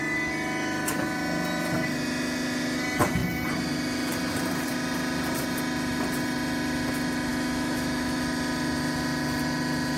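Horizontal hydraulic baler's power unit running with a steady hum. A sharp metallic knock comes about three seconds in, with a couple of lighter clicks before it.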